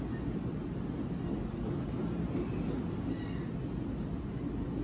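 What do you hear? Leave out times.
NJ Transit MultiLevel passenger coaches rolling past close by: a steady low rumble of the wheels on the rails.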